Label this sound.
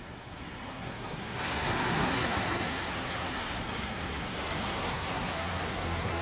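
ocean waves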